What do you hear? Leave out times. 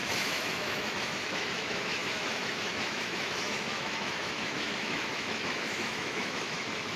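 A train running along the tracks beneath the station footbridge.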